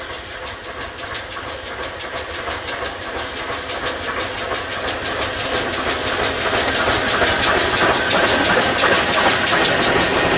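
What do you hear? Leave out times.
GWR 4575-class small prairie tank engine 5542 working past close by: loud, evenly spaced exhaust beats over steam hiss.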